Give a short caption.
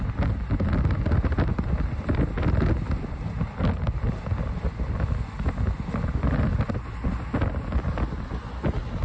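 Wind buffeting the microphone at the open window of a moving passenger train, over the steady rumble of the train running on the track.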